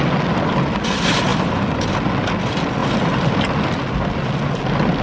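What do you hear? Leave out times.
Heavy rain drumming steadily on a car's roof and windshield, heard from inside the cabin.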